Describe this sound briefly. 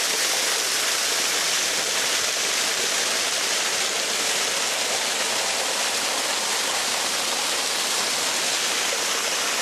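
A small mountain stream cascading over boulders.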